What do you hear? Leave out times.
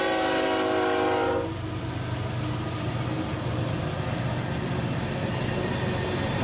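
Freight train diesel locomotive horn sounding the grade-crossing pattern of long, long, short, long over the heavy rumble of the passing locomotive's engine. After the last blast the engine rumble fades and the clatter of covered hopper cars rolling by takes over.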